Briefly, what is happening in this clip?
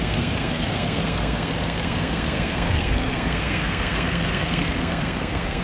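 Steady rain falling, a continuous hiss with many tiny drop ticks scattered through it.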